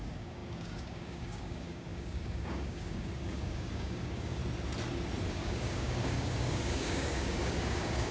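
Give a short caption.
A diesel-hauled passenger train of BR Mark 1 coaches rolls along the platform, with the locomotive's engine running steadily under the rumble of the coaches.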